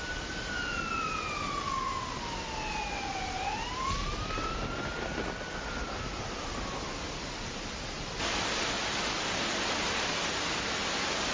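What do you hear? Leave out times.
Thunderstorm with heavy rain and low rumbling thunder.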